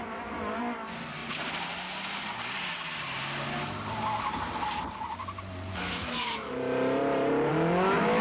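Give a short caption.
Car chase soundtrack: car engines revving hard with repeated tyre squeals through fast turns.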